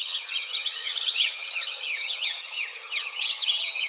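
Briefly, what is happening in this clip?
Many small birds chirping and twittering at once: a dense, steady chorus of quick rising and falling chirps, all high-pitched.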